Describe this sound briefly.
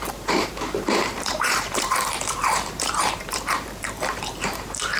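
A person biting into a Takis rolled corn tortilla chip.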